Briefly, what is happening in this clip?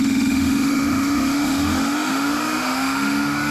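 Yamaha FZ V3's single-cylinder engine, fitted with an aftermarket silencer, revved hard in a standing burnout with the rear tyre spinning on the road.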